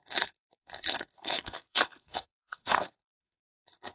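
Foil trading-card pack wrapper crinkling and tearing open in a run of sharp, irregular crackles over about three seconds, tailing off to a few faint rustles near the end.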